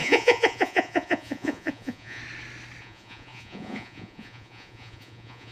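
Pembroke Welsh Corgi puppy giving a rapid string of short, high yips, about six a second and falling in pitch, for about two seconds, then only a few faint sounds.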